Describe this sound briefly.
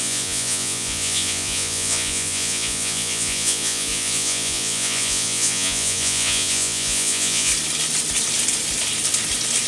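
Pork tenderloin searing in hot oil in a cast-iron skillet, a steady sizzle: the sound that shows the pan is hot enough for the meat to sear.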